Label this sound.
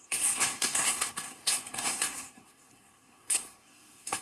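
leaves rustling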